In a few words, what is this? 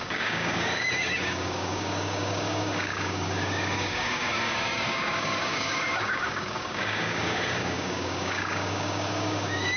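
horse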